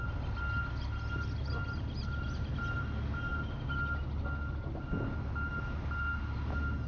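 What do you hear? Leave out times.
A high, rapidly pulsing beep tone that keeps on without a break, over a constant low rumble.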